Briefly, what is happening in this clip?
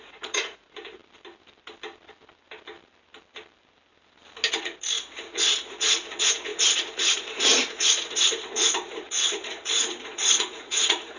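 Hand socket ratchet clicking as it tightens intake manifold bolts on a Dodge 318/360 V8. A few scattered clicks come first.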